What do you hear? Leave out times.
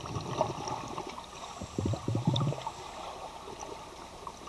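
Scuba diver breathing underwater through a regulator.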